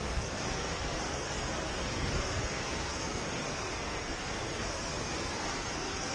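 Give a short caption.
Steady rushing wind noise on the microphone of a camera riding on a bicycle coasting down a wet road.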